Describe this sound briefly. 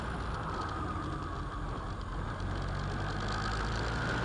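Motorcycle engine running under way, its pitch rising and falling with throttle and gear changes, over a steady rush of wind and road noise.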